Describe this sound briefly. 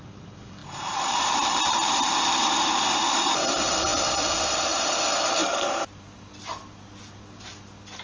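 Workshop metalworking.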